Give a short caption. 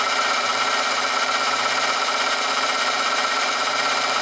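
Electric motor of an oil friction-testing machine running steadily, its spinning steel roller rubbing against a test sample in 10W40 truck oil under a weighted lever arm, giving a steady whine over a wavering hum.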